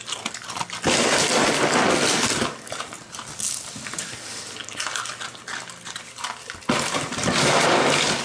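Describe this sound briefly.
Miniature pinschers eating Cheerios off a tile floor: many small crunches and clicks of chewing.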